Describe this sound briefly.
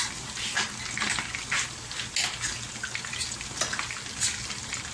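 Chicken pieces frying in hot oil in a wok: a steady sizzle with frequent sharp crackles and pops at irregular moments.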